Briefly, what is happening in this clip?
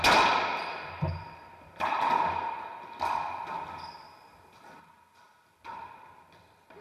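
Racquetball rally in an enclosed court: a series of hard cracks as the ball is struck by racquets and rebounds off the walls, each hit echoing off the hard walls. The hits come irregularly.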